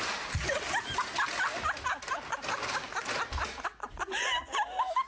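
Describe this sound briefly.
People laughing: a rapid string of short giggles and chuckles.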